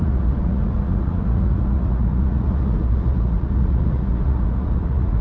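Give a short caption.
Steady cabin noise of a Nissan X-Trail e-Power cruising at motorway speed, about 145 km/h: a constant roar of tyre and wind noise with a low, even hum underneath.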